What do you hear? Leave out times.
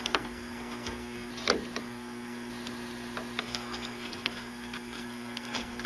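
Small clicks and ticks of a screwdriver working the slotted red plastic cap loose from the secondary drain opening of an air handler's drain pan.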